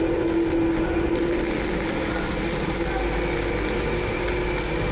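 Stick-welding arc (SMAW) burning a 2.5 mm electrode at about 170 amps from a small inverter welder. A few short sputters come first, then a steady crackle from about a second in: at this setting the rod is melting properly, where lower settings would not melt it.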